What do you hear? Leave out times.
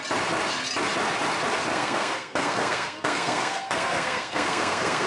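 Many large Perchten cowbells clanging at once, a loud, dense and continuous metallic jangle with irregular strokes.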